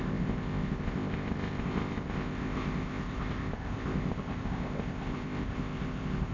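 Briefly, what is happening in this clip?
Motorbike engine running steadily while riding along a road, with tyre and road noise.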